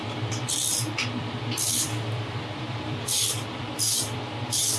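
A pipe clamp's screw being tightened by hand with a driver, in short rasping strokes about once a second, gently because the pipe is plastic. A steady low hum runs underneath.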